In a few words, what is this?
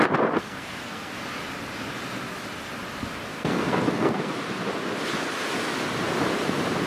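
wind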